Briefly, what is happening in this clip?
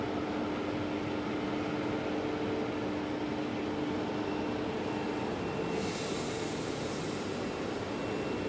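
Battenfeld corrugated HDPE pipe extrusion line running: a steady machine noise from the corrugator's travelling mould blocks and drives, with a steady hum underneath. A few short hisses break in.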